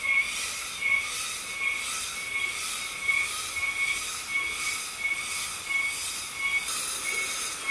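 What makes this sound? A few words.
cicada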